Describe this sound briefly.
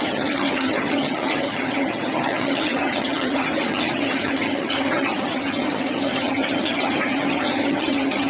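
Steady low hiss of room noise with a faint hum, under soft scratching of a charcoal pencil drawing on paper.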